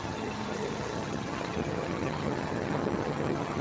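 Open-air ambience of a paved city square: a steady rush of splashing fountain water jets with faint voices of passers-by.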